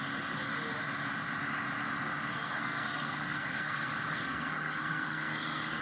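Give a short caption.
Giant-scale radio-controlled AgustaWestland AW139 model helicopter running with a steady whine and rotor noise as it lifts off and flies. The pitch of the whine sweeps up and down in arcs as it manoeuvres.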